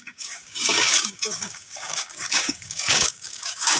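Dry bamboo leaves and twigs crackling and rustling irregularly, with a few sharp snaps and clicks, as they are disturbed by hand, stick and feet.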